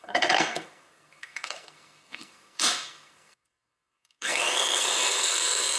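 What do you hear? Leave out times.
Milk and chestnuts poured from a saucepan into a plastic chopper bowl, with a splash and a few knocks.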